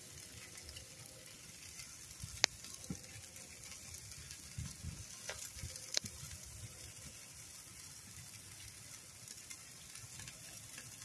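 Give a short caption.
Steaks sizzling on the grate of a charcoal kettle grill: a steady, faint hiss with a few sharp pops of fat or coals.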